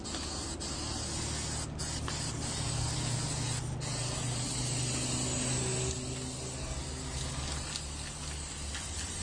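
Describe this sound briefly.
Aerosol spray paint cans hissing in bursts of varying length, with short breaks between them, as two cans are sprayed at once. A steady low hum runs underneath.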